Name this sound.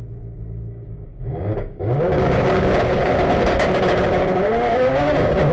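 race car engine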